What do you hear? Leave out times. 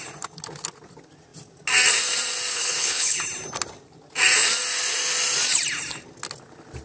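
Metabo sliding mitre saw with a 305 mm blade cross-cutting pieces of softwood.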